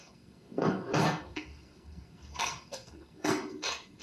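Fabric strips and tools being handled at a sewing machine: a string of short, irregular rustles and soft knocks, with no machine running.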